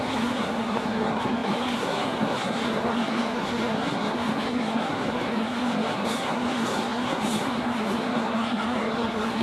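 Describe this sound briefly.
A machine running steadily: an even drone with a constant low hum, unchanged throughout, with a few faint ticks.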